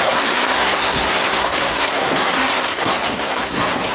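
Crumpled brown kraft packing paper crinkling and rustling as it is pulled in big armfuls out of a cardboard shipping box: a loud, continuous crackle full of small sharp snaps.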